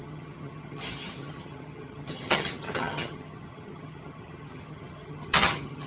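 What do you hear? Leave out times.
Gas range oven door opened and a metal baking tray pulled out and set on the stovetop: a few sharp metal clunks and clicks.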